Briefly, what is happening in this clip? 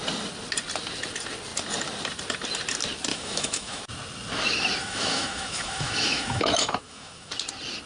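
Light metallic clicks and clinks of small metal parts being handled and fitted.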